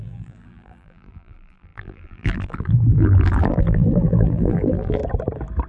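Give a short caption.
A scuba diver breathing through a regulator underwater.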